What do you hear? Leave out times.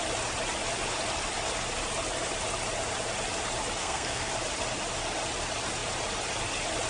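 Water falling and splashing down a rock face, a steady, unchanging rush.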